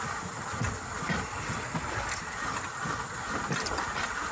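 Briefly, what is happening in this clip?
Steel wheels of a pedal-powered rail bike rolling along old railroad track.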